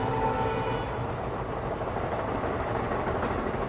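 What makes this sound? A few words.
diesel locomotive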